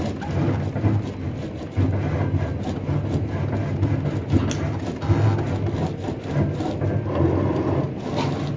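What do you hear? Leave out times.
CNC router's axis motors and ball-screw drives moving the pen carriage in short strokes as it draws.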